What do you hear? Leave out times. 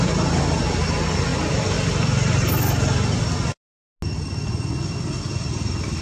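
Steady low engine rumble, easing off slowly.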